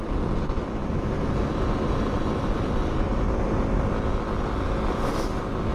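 Wind rushing over the microphone at highway speed, with the Kawasaki KLX250's single-cylinder engine running steadily underneath.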